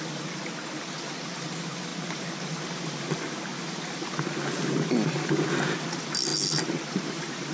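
Small creek flowing steadily, a soft even rush of water, with a brief high-pitched sound about six and a half seconds in.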